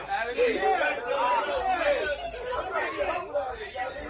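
Several men talking over each other in lively, overlapping chatter, with no single clear speaker.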